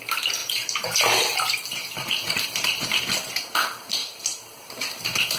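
Hands splashing water at a bathroom sink in several irregular splashes, rinsing the face after a shave, with a sharp click about four seconds in.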